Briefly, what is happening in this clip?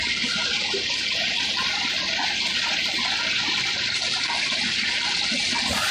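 Steady hiss of water trickling and splashing through aquarium tank filtration.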